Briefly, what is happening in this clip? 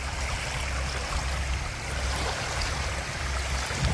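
Small waves lapping and washing onto a sandy shore, with a low, uneven rumble underneath that swells now and then.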